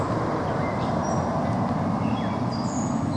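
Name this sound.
bird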